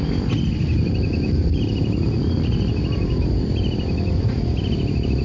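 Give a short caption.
Outdoor insect chorus.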